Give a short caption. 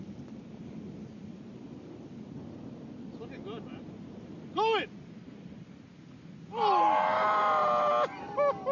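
Wind rumbling on the microphone.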